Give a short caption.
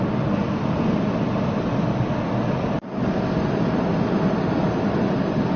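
Steady noise of the large car ferry Sunflower Sapporo, a low mechanical hum with rushing air, as heard on its open deck.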